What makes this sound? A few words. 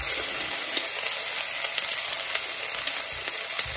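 frying pan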